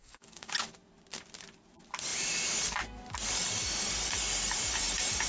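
A few light clicks from scissors and handling of heat-shrink wrap, then a handheld electric heat gun switches on about one and a half seconds in and blows a steady hiss with a low motor hum, shrinking the heat-shrink wrap onto a battery pack. The hiss dips once, briefly, about a second after it starts.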